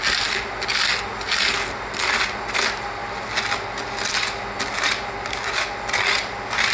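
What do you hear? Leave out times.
Steel spatulas scraping and tapping across the frozen metal plate of a rolled-ice-cream machine, spreading and smoothing the ice cream into a thin sheet.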